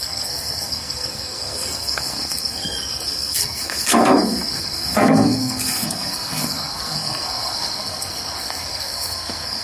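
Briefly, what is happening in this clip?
Steady high-pitched insect chorus, like crickets, running throughout, with a few short bird chirps.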